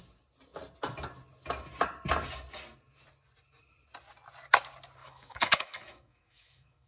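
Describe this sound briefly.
Irregular metal clinks, knocks and scrapes of hand tools on steel parts, some briefly ringing, as a nut bound on an exhaust downpipe stud is worked loose.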